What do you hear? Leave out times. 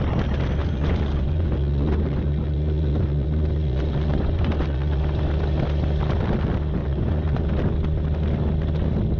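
Semi truck's diesel engine droning at road speed while hauling a loaded lowboy trailer, with heavy wind rushing over the microphone.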